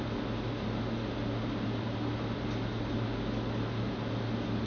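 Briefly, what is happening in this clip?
Steady background hum and hiss in a small room, with a constant low droning tone and no other events.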